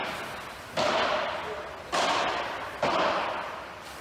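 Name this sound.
padel ball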